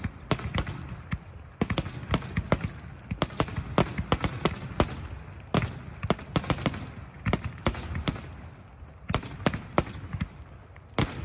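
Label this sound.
fireworks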